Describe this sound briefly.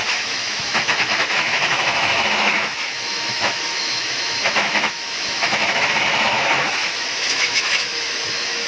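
Corded electric drill boring into a cement wall to fix a blinds bracket, its grinding noise surging and easing in spurts.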